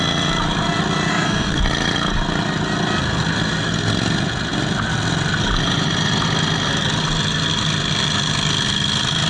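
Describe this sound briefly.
Riding-mower derby car's V-twin engine running through twin open exhaust stacks, its level shifting a little, with a few short knocks.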